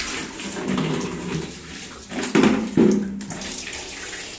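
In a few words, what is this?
running water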